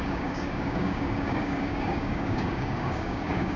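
Running noise inside a moving electric commuter train car: a steady rumble of wheels on rail with a faint steady hum.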